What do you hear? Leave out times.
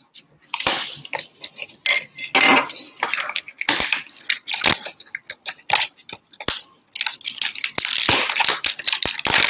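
Plastic shrink-wrap being slit and torn off a cardboard trading-card hanger box.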